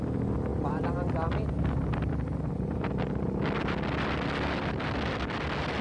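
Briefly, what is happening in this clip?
Motorcycle engine running at a steady speed while riding, with heavy wind buffeting on the microphone that swells and fades in gusts.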